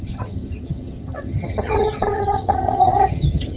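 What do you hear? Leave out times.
Hens clucking as they feed, with a few longer drawn-out calls spread through, over scattered short clicks and a low rumble.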